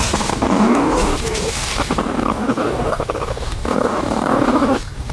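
Platypuses moving in their nesting chamber, heard through a microphone inside the burrow: rustling and scratching of roots and nest material, with low animal calls rising in pitch about half a second in. A louder spell of rustling comes near the end.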